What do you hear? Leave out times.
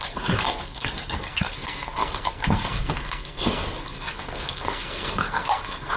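A German Shepherd mix chewing and gnawing on a raw monkfish. It makes a steady run of irregular clicks and smacks.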